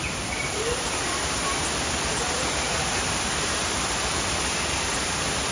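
Steady rushing noise of a waterfall, constant and even throughout.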